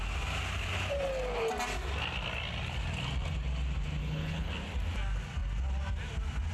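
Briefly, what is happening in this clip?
Ten-wheeler diesel trucks pulling away under heavy throttle, blowing black smoke. The engines rev up in repeated rising steps as they go through the gears, with several falling whistling tones between the revs.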